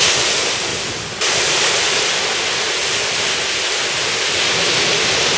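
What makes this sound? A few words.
ocean waves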